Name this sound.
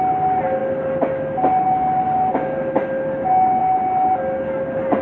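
level crossing alarm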